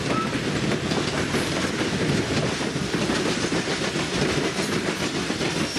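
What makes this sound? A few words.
freight train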